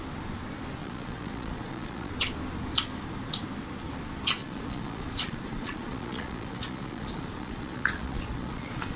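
Fingers mixing rice into chicken masala curry and pulling at a chicken piece on a steel plate: scattered wet clicks and squelches, a few sharper than the rest, over a steady low hum.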